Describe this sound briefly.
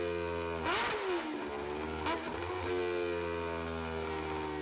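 Kawasaki Ninja H2R's supercharged inline-four engine revving hard on a motorcycle dynamometer.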